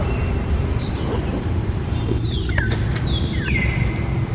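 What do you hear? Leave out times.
Outdoor ambience: a steady low rumble with scattered short, high chirping calls.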